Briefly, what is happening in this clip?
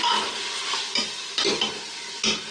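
Marinated beef stir-frying in ghee in a metal pot: a low, steady sizzle, held down as the meat releases its water. A spoon scrapes and knocks against the pot at irregular moments as it is stirred.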